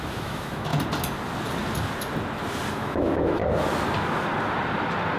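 Three quick knocks on an apartment door, about three seconds in, over steady background noise, with a few faint clicks a little over half a second in.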